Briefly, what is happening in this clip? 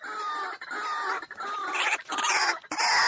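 White-breasted waterhen calling.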